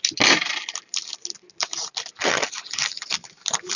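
Shiny foil wrapper of a 2015 Panini Certified football card pack being torn open and crinkled by hand: irregular crackling rips, loudest about half a second in.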